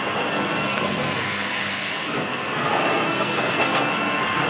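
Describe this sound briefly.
Cup filling and sealing machine running.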